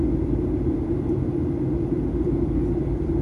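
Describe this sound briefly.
Steady cabin drone of a Boeing 737-800's CFM56-7B turbofan engines and airflow, heard from a window seat in flight.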